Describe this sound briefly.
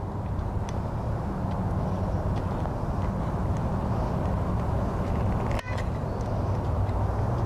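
A motor vehicle's engine running nearby: a steady low drone with a rushing noise over it.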